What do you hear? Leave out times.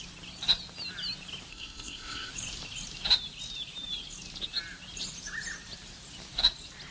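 Birds chirping and calling, several at once.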